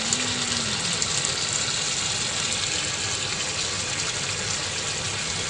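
Chicken liver adobo sizzling and bubbling steadily in a frying pan as its soy-sauce liquid cooks down, over a steady low hum.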